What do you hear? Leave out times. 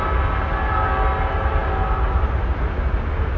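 Diesel locomotive air horn sounding a chord as the train nears a grade crossing.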